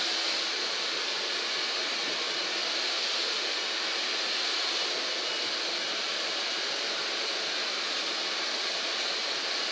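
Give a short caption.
Steady rushing air noise from a blower running continuously at an even level, with a faint motor hum underneath.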